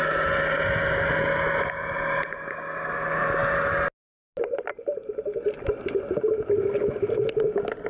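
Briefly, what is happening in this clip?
Underwater sound on a coral reef.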